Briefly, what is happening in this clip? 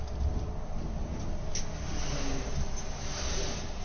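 Volvo B11R coach's rear-mounted diesel engine and road noise heard from inside the driver's cabin at highway speed.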